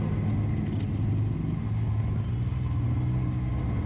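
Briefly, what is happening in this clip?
Off-road vehicle's engine running under way, steady in pitch with small rises and dips as the throttle changes.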